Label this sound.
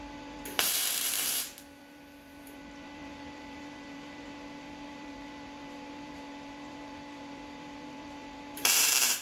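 MIG welder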